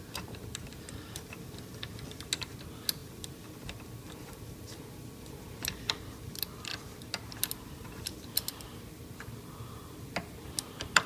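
Irregular light clicks and taps, with a sharper one near the end, from a tool and small metal and plastic parts being handled on a Land Rover air suspension compressor while the tool is fitted to tighten the piston.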